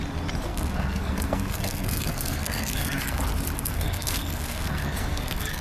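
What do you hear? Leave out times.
Aluminium foil around a burrito crinkling and crackling as it is handled and picked up.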